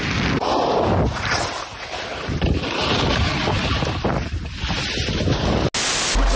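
Wind buffeting the microphone over skis scraping and hissing across hard-packed snow. About six seconds in it cuts off into a short burst of TV-static hiss, then a deep bass beat begins.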